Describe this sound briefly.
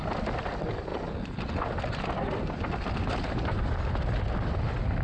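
Wind rushing over a helmet-mounted camera's microphone and mountain bike tyres rolling fast over loose dirt and rock on a steep downhill trail, with a steady clatter of the bike's parts and small stones.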